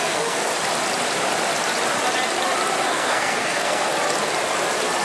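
Steady rush of flowing water, with indistinct voices murmuring underneath.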